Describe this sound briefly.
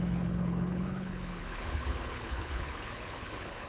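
Lifted mud truck engines running hard through stack exhausts.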